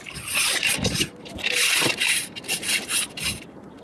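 Shoes scuffing and grinding on gritty asphalt roof shingles as a person walks across the roof: two longer scrapes, then a few shorter steps.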